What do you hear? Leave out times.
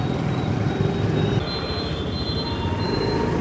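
Outdoor background of indistinct voices and traffic noise.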